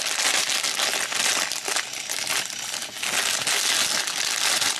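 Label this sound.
plastic bag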